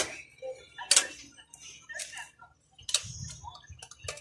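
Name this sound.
handling noise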